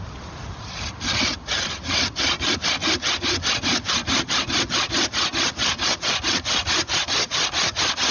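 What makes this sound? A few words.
buck saw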